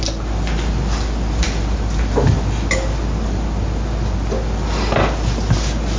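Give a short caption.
Sparse small clicks and taps over a faint steady hum.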